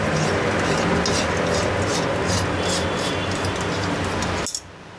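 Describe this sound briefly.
Small metal clicks and scraping as a BRS-3000T titanium backpacking stove's folding pot supports are handled and the stove is screwed onto the threaded valve of a Snow Peak gas canister.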